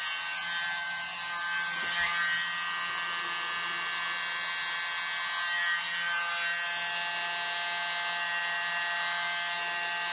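Handheld mini air blower's small electric motor running steadily with an even hum, blowing air over wet acrylic paint to push it across the canvas in a Dutch pour.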